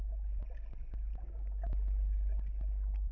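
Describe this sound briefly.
San Francisco cable car: a steady low rumble with scattered knocks and clicks.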